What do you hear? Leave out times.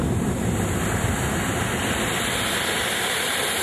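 A motorboat under way at speed.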